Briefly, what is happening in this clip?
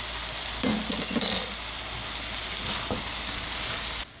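Chicken thighs sizzling in a pan with sauces and cooking wine, with a few knocks of a utensil against the pan.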